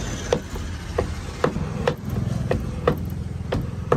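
Hinged lever-blade cutter chopping repeatedly through a frozen orange kulfi, the steel blade knocking down onto a wooden board about two times a second, around eight sharp chops in all.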